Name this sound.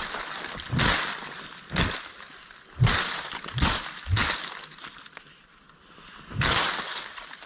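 footsteps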